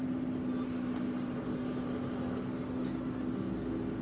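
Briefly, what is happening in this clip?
A car driving, heard from inside the cabin.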